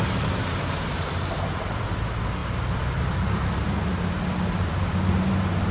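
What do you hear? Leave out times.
Diesel passenger locomotive running with a steady low throb as its coaches roll along the rails.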